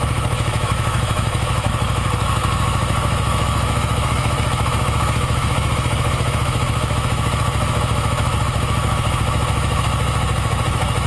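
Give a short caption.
Motorcycle engine running steadily as the bike rides along, with a heavy low rumble.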